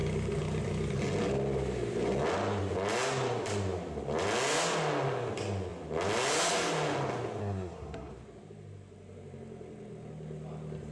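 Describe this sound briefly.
Nissan SR20DE inline-four in an S14, freshly swapped in and just started, running through short blast pipes.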